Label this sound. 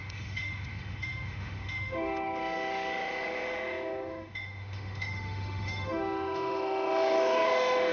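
train horn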